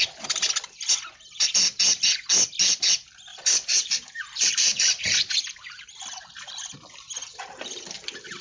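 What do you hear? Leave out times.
A flock of budgerigars (budgies) chattering and warbling, a rapid high-pitched twittering that swells and fades in bursts.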